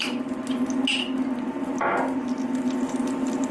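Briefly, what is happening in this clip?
Oil with bits of garlic sizzling gently in a pot over the steady low hum of an induction cooktop, with several light clicks as a fork scrapes solid coconut oil out of a glass jar.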